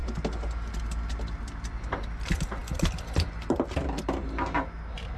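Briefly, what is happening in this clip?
Scattered clicks, knocks and light rattles of fishing gear and boat fittings being handled on deck, over a steady low hum.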